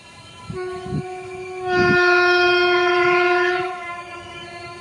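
Horn of an Indian Railways WAG5 electric locomotive sounding one long blast. It starts softer about a second in, swells much louder for about two seconds, then dies away.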